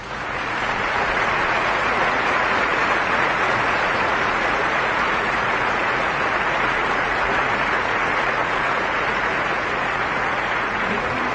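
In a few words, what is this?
audience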